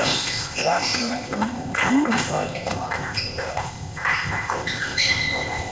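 Table tennis balls striking the table and paddles: a scattering of sharp, irregular pings, one with a short ring about five seconds in. Voices are heard in the background.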